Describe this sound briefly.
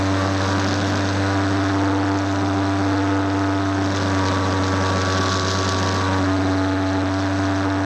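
Electric motor and propeller of a Fun Cub radio-controlled model plane in flight, heard from a camera on board: a steady drone whose pitch drifts slightly up and down.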